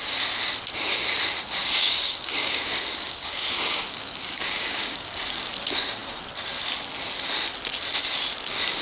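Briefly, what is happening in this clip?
Mountain bike rolling fast along a dirt singletrack, its tyres crackling over dry leaves and grit.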